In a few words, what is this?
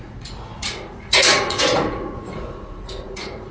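chain hoist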